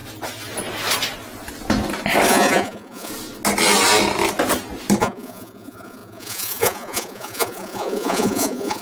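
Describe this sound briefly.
Irregular rubbing, scraping and clattering as a drain inspection camera's yellow push cable is handled and fed off its reel into a floor drain.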